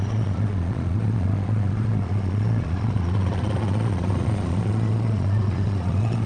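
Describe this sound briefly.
Autopia ride car's small gasoline engine running steadily as the car drives along its guided track, a continuous low drone.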